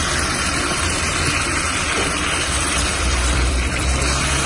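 Keema with tomatoes and yogurt sizzling in a frying pan on the stove, a steady hiss over a low hum.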